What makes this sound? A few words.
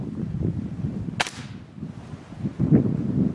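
air rifle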